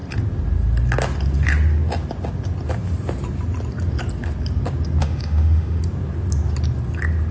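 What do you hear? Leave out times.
Close-up biting and chewing of crunchy chalk: irregular sharp crunches over a steady low chewing sound.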